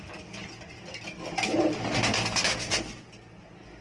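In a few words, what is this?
pigeon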